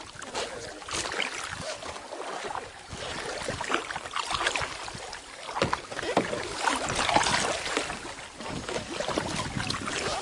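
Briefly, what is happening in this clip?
Kayak paddles dipping and splashing in river water, irregular strokes over a steady wash of moving water.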